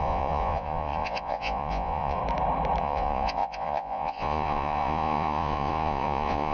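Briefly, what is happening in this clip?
Steady rushing wind and tyre noise picked up by an action camera mounted on a road bicycle moving at speed.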